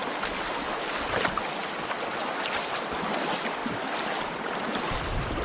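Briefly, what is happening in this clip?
Wind gusting against the microphone in uneven low rumbles, over a steady rushing hiss.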